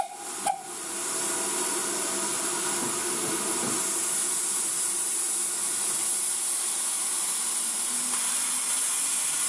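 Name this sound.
steam locomotive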